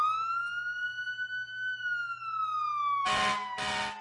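Emergency vehicle siren wailing in one slow cycle: it climbs steeply at the start, holds high, then slowly falls. Two short bursts of hiss cut across it near the end.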